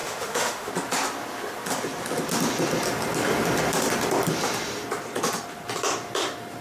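Typing on a laptop keyboard: irregular keystroke clicks, a few at a time, with a busier run of typing in the middle and a few sharper key taps near the end.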